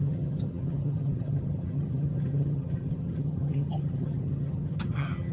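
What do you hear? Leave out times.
Steady low electrical hum in a small room.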